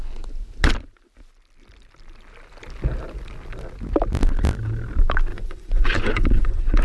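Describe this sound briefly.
Underwater sound of a diver moving, with low water rumble against the camera housing.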